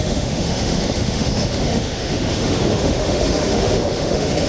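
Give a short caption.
Steady, heavy wind rush and road rumble on the microphone of a handlebar camera on a speed trike running fast downhill on asphalt.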